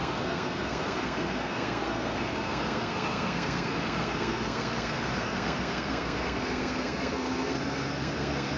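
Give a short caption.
A line of diesel farm tractors, among them a McCormick and a New Holland, driving past one after another, their engines running steadily along with tyre noise on the road.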